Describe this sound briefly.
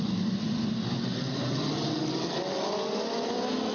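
Several Limited Sportsman open-wheel dirt-track race cars running together in a pack, their engines overlapping and revving up and down in pitch.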